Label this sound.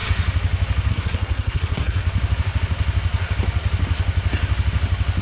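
motorcycle engine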